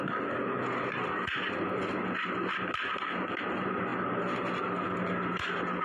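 Small plastic amulet cases clicking and knocking as they are handled, opened and snapped shut. Several sharp clicks, the clearest about one, two and a half and five seconds in, sound over a steady background hum.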